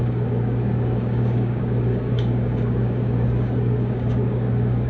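Steady low mechanical hum in the room, with a few faint clicks as food is picked from a foam takeout container.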